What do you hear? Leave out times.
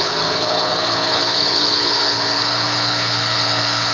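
Engine of a Pro Stock 4x4 pulling truck at full throttle, pulling a weight sled.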